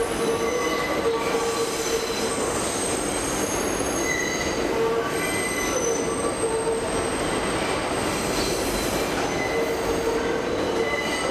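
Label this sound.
subway train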